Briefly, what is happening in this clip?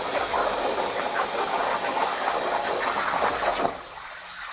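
60-amp plasma cutter torch on a CNC table cutting a circle out of sheet metal: a loud, steady hiss of the arc and compressed air.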